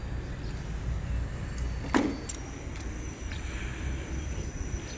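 Mitsubishi Lancer's engine idling with a steady low rumble, started remotely through its keyless alarm system. A single sharp knock about one and a half seconds in.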